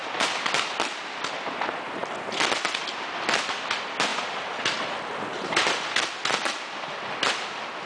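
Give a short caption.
Aerial firework shells bursting overhead: many sharp bangs in quick, irregular succession over a continuous haze of noise.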